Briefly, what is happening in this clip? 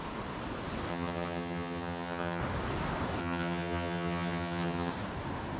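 Small sea waves breaking and washing up a sandy beach.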